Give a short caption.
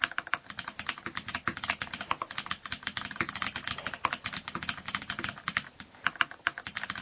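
Continuous fast typing on an AL.BOK custom mechanical keyboard: top-mounted FR4 plate, lubed and filmed retooled Cherry MX Black linear switches, GMK keycaps.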